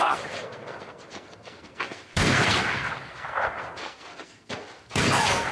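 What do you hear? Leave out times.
Pistol shots fired in a snowy wood: about nine irregularly spaced shots, each ringing out in a long echo.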